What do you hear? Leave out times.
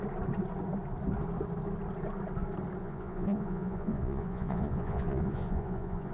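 Inshore lifeboat's outboard engine idling steadily, with wind buffeting the microphone.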